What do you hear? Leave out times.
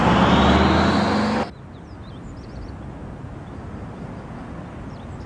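Minibus engine revving as the bus pulls away.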